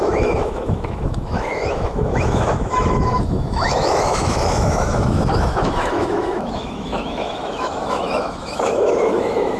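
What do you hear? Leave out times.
Arrma Outcast 4S BLX stunt truck run hard on a 4S LiPo: its brushless motor whines up and down in pitch in repeated bursts of throttle, with tyres churning through loose dirt.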